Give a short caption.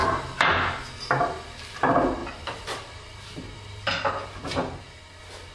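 Rough-sawn wooden boards being handled and laid on a table saw's metal top.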